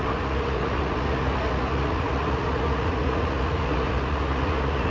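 Santiago Metro NS-93 rubber-tyred train running at speed through a tunnel, heard from inside the car: a loud, steady running rumble with a steady hum.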